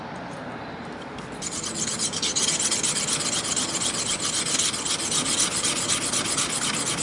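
A steel blade from a pair of hand-forged Japanese tailor's shears being sharpened on a wet whetstone: a gritty scraping in rapid back-and-forth strokes that starts about one and a half seconds in. It is a touch-up resharpening of the edge to remove the small pits along the edge line that leave cloth uncut.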